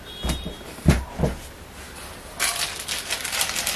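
Hands patting a folded cotton silk saree flat on a cloth-covered table: three soft thumps, then about a second and a half of crinkly rustling from a clear plastic wrapping sheet.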